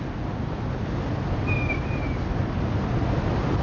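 Rushing water of river rapids, a steady noise. A short high-pitched call sounds about two seconds in.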